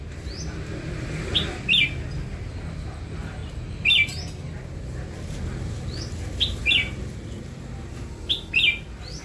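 Red-whiskered bulbul calling: short, bright chirps, mostly in quick pairs, repeated every two to three seconds, over a steady low rumble.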